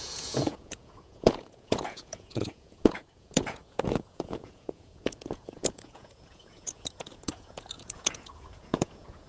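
Hand tools cutting and pulling nickel strip tabs off 18650 lithium-ion cells: irregular sharp clicks and metal snaps, with a short scraping rush at the start.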